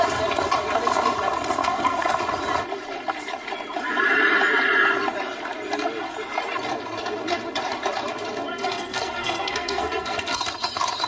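Many horses' hooves clip-clopping at a walk on an asphalt street, a dense, uneven patter of hoofbeats. A horse neighs once, about four seconds in.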